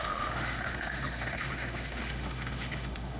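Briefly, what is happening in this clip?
Kitchen pouring.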